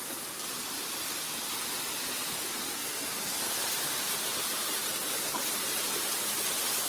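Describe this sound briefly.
A waterfall cascades down a rock face into a shallow stream, making a steady rush of water.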